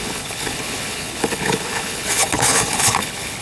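Plastic blister pack on a Hot Wheels card being handled, with faint crinkling and clicking. It is quiet at first, then a few clicks come near the middle and a cluster of crackles about two and a half seconds in.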